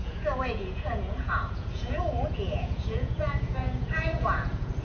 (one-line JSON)
{"title": "Yingge Station, New Taipei City, Taiwan - In the station platform", "date": "2011-11-29 15:39:00", "description": "In the station platform, Birds singing, helicopter\nZoom H4n XY+Rode NT4", "latitude": "24.95", "longitude": "121.35", "altitude": "55", "timezone": "Asia/Taipei"}